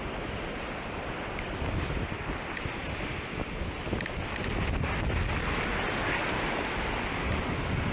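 Wind buffeting the microphone over the steady wash of surf breaking on the beach, with a few faint clicks.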